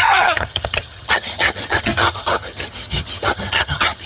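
A man's panicked cry, then rapid, frantic panting at about four breaths a second: hyperventilating in a panic.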